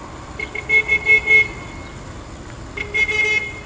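A car horn tooting: a quick run of about four short beeps about a second in, then a longer beep near the end.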